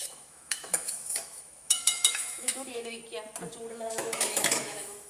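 Metal spoons clinking and scraping against a steel saucepan and a brass uruli during stirring, with a few sharp clinks and a cluster of ringing metal strikes about two seconds in.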